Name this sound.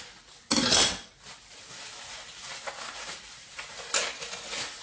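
household objects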